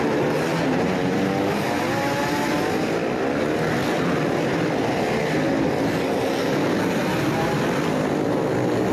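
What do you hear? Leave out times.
A pack of short-track racing motorcycles circulating together, several engines overlapping and rising and falling in pitch as the riders accelerate and back off around the oval. The sound is heard inside a large enclosed hall.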